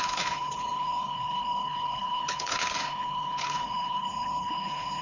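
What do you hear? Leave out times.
Steady test tone from an audio signal oscillator, used to modulate a CB transmitter while its FM deviation is set.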